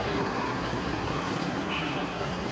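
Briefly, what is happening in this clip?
Steady rumble of city traffic.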